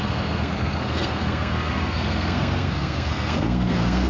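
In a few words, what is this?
pickup truck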